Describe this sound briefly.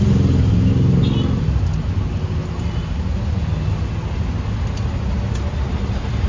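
Auto-rickshaw engine running amid road traffic, heard from inside the open-sided cab.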